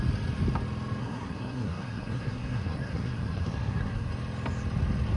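A Daihatsu Copen's small turbocharged four-cylinder engine, idling steadily.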